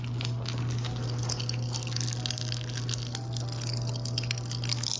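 Japanese popping candy, a Pop Rocks-style dagashi, crackling in a mouth: a rapid scatter of tiny pops and snaps that grows denser near the end.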